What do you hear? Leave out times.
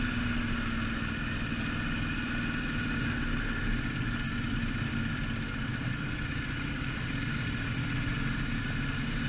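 Motorcycle engine running steadily as the bike climbs a gravel road, heard from a camera mounted on the bike.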